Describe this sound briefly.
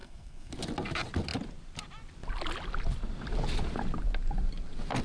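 Hooked white bass splashing at the surface beside a plastic kayak as it is reeled in and landed, with water sloshing and scattered knocks and clicks against the hull.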